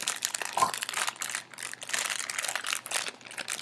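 Crinkly plastic candy bag crackling steadily as it is handled and pulled at to get it open.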